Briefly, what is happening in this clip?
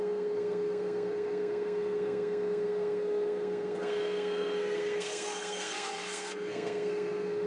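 Benchtop table saw running with a steady whine.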